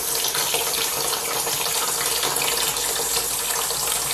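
Homemade water aspirator vacuum pump built from brass plumbing fittings, running: high-pressure water rushing steadily through the nozzle and out the discharge hose as it pulls a vacuum on the gauge.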